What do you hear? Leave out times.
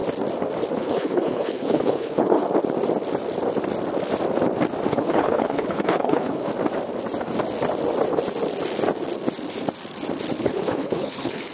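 Wind rushing and buffeting over the microphone of a camera on a moving bicycle, making a steady rough rush with constant flutter.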